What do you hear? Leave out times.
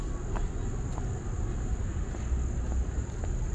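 Insects singing in a steady, high drone over a low outdoor rumble.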